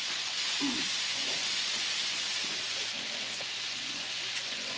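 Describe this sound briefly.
Ground chuck burger patties frying on a large cast iron skillet over high heat, a steady, even sizzle as the fat renders out.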